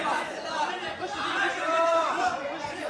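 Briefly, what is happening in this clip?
Several men's voices calling out and talking over one another: spectators and cornermen around a fight cage.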